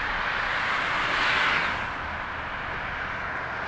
Солитьюд, Штутгарт, Германия - Walking around Akademie Schloss Solitude
The Akademie Schloss Solitude and neighborhood: forest, vehicles, castle visitors.
Roland R-26. Early Spring.